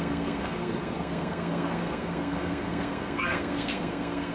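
A one-week-old husky puppy gives a single brief, high squeak about three and a half seconds in, over a steady low hum.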